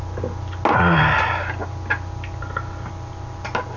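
A man's loud, falling 'kyaa' exhale just after downing a shot of whisky, about a second in, fading over nearly a second. A few light clicks of utensils follow over a low steady hum.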